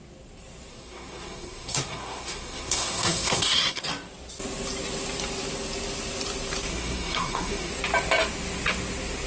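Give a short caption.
Hand tools and small metal machine parts clicking and knocking several times, as a waistband-elastic joining machine is worked on with a screwdriver and hex keys. A steady low hum runs underneath.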